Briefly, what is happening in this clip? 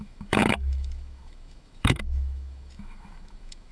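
Climbing gear clinking as a climber moves up a granite crack: carabiners and cams on the harness rack jangling, with scuffs on the rock.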